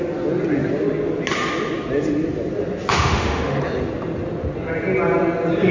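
Badminton racket striking a shuttlecock twice, about a second and a half apart, each a sharp smack that echoes in a large hall; the second hit is the louder. Voices of people talking are heard at the start and again near the end.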